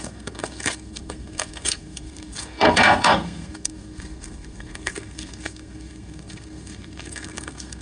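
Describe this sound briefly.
Glossy slime being stretched and squeezed by hand, giving off irregular sharp little clicks and pops.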